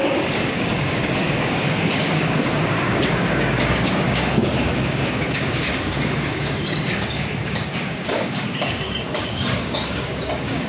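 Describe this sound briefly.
A train passing close by.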